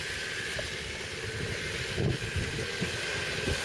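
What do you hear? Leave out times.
Off-road 4x4 engine running at low speed as the vehicle crawls along a rutted slope, growing gradually louder as it approaches.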